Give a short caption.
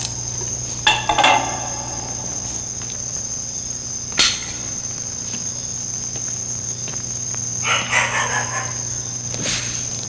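Crickets chirring in one steady high trill over a low hum.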